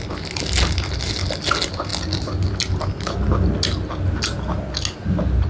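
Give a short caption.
A person chewing a mouthful of raw green vegetables close to the microphone: a run of short, wet crunches and mouth smacks.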